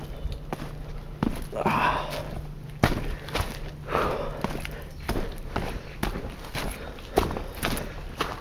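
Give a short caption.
Footsteps of a hiker walking downhill on a dirt trail covered with fallen leaves: a steady run of irregular steps.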